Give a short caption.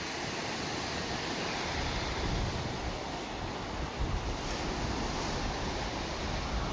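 Surf breaking and washing up a shingle beach in a steady roar.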